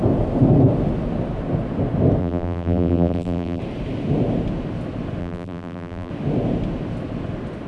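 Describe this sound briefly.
Thunder rolling with rain.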